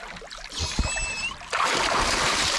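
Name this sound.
water splashing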